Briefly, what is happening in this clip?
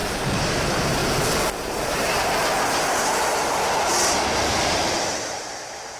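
LMS Royal Scot class steam locomotive 46100 passing at speed with its train of coaches.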